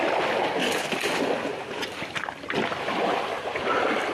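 Sea water washing over the rocks of the shoreline, with a few small clicks, about half a second in and again near the middle.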